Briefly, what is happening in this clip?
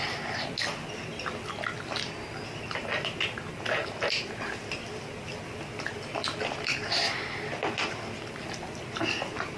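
A child chewing and biting fried chicken, with many short, sharp mouth clicks at irregular intervals.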